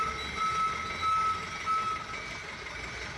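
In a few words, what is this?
reversing alarm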